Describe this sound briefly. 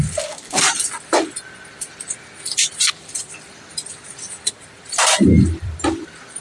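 Steel wire being snipped into short pieces with cutters.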